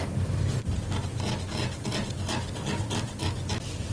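Soft, irregular rubbing and scratchy rustling of core wool being squeezed and wrapped by hand around a small wire bird armature.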